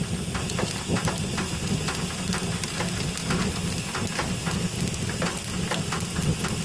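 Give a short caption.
Wood fire crackling, with many small irregular pops and ticks over a low steady background.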